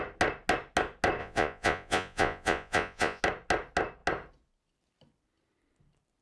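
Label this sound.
mallet and chisel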